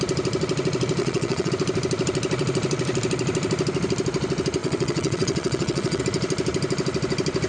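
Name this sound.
boat engine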